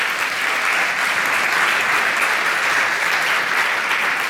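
Audience applause closing a talk: many hands clapping steadily, easing off slightly near the end.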